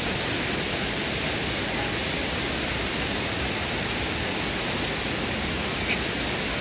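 Steady rush of creek water, an even hiss that holds without a break.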